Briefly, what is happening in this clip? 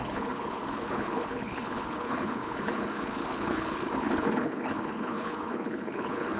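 Cordless drill driving a hole saw through the sheet-steel firewall, cutting a one-inch hole.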